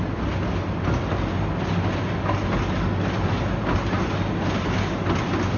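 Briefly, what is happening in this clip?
Passenger train running at speed, heard from inside a coach: a steady rumble with a low hum.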